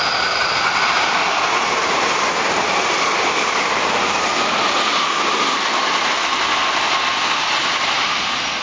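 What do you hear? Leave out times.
Meitetsu 1700 series limited express electric train running through a station at speed without stopping: a loud, steady rush of wheels on rail.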